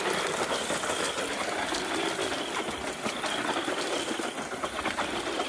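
LiPo-powered electric RC truck driving hard on loose gravel: a steady high motor and gear whine, with gravel crunching and spraying under the spinning tyres as it skids through turns.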